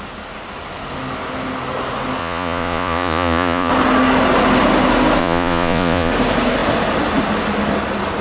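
Siemens ER20 (ÖBB class 2016) diesel-electric locomotive with its V16 diesel engine running as it draws near and passes. The engine hum grows louder to a peak about halfway through, then eases a little.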